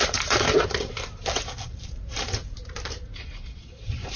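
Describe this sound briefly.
A plastic packet crinkling and tearing as a plastic embossing folder is pulled out of it.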